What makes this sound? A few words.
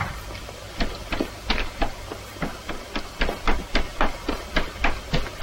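door, footsteps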